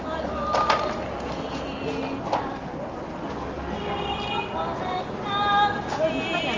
Buda Castle
Impressions of autumn tourism in Budapest. From the chestnut vendour via a guided tour in spanish to the hungarian folk singer under the colonnades.